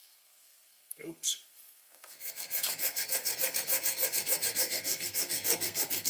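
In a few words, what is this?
rotary tool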